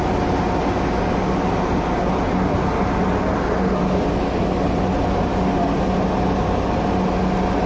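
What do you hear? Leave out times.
Light rail train running at a steady speed, heard from inside the driver's cab: an even rumbling run with a steady hum of several constant tones.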